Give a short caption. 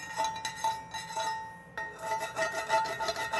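Steel wire brush scrubbing slag off a 7018 stick-weld cap on steel plate: rapid strokes in spells.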